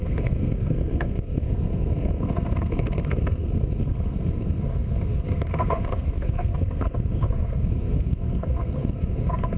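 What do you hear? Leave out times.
Steady loud rush of the airflow buffeting the wing-mounted camera's microphone on a hang glider in flight.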